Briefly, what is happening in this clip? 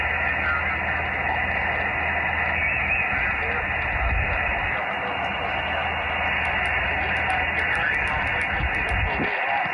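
Xiegu X6100 HF transceiver's speaker playing 20-metre single-sideband reception: band hiss cut off above about 3 kHz, with a weak, distant voice coming through now and then.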